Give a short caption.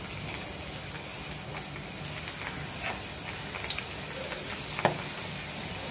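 Batter-coated chicken pieces deep-frying in hot oil in a kadhai: a steady sizzle with a few sharper pops now and then as more pieces are dropped in. The oil is at medium heat, frying chicken pakoras.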